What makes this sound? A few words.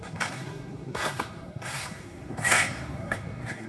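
scraping tool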